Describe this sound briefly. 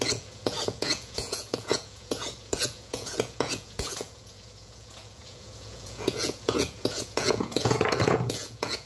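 A kitchen knife stirring inside a ceramic mug.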